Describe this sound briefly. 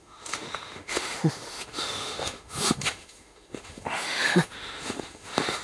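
A person breathing hard while climbing a steep hill on foot.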